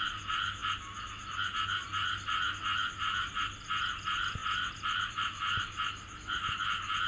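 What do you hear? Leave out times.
A chorus of frogs calling: rapid trains of pulsed calls that come in bouts with brief lulls, over a steady high-pitched whine.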